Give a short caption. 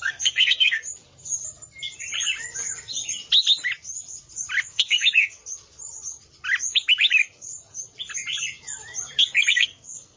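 Red-whiskered bulbuls singing and calling in rapid, dense runs of short sharp chirps and quick whistled phrases.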